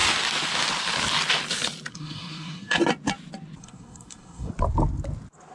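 Camp cooking sounds: a steady rustling pour for about two seconds, then two or three sharp metal clinks from a camp pot's lid and wire handle as it is set on the fire, then a low sip from a metal cup near the end.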